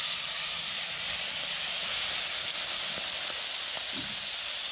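Small whole fish frying in hot oil in a wok, heard close up as a loud, steady sizzle.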